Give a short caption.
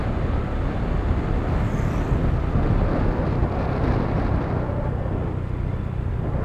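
Motorcycle engine running steadily while riding, heavily mixed with wind rush on the microphone.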